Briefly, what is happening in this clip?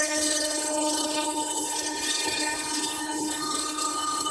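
ATC spindle of a 1325 CNC router running with a steady whine, its bit carving a wooden log that turns on the rotary axis.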